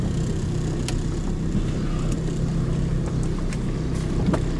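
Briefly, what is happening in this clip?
2003 Toyota Tacoma's engine running as the truck is driven slowly, heard from inside the cab, with a few light clicks.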